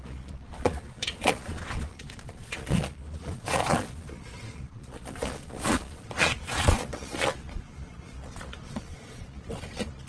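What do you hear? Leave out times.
Movement sounds from stick-fighting drills: a string of short rustles and swishes as a Kali stick is drawn and swung and feet shift on grass and dry leaves, over a low steady rumble.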